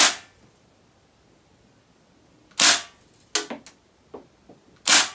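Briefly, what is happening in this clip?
Airsoft H&K USP pistol firing single shots.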